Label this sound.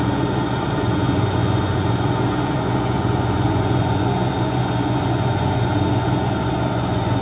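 washing machine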